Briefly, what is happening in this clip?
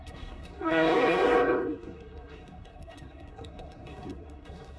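Diesel locomotive horn blowing three chord blasts.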